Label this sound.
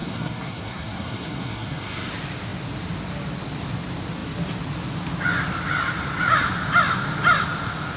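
crow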